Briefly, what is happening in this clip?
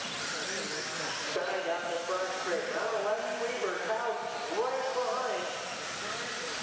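Two-wheel-drive electric RC buggies with 17.5-turn brushless motors racing on an indoor dirt track: a steady high hiss and whine of motors and tyres.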